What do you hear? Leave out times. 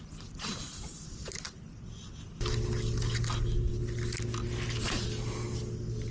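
Spinning reel being cranked to retrieve line.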